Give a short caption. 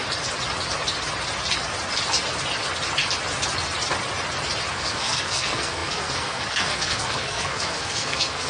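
Steady rain falling.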